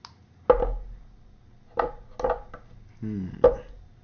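Heavy statue parts knocking against each other and against the statue base as a leg piece is fitted into place: four sharp, separate knocks.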